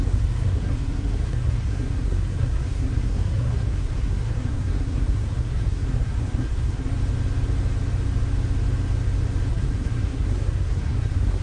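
Steady low hum with a faint even hiss, unchanging throughout, and a faint thin steady tone above it: constant room background noise with no sudden sounds.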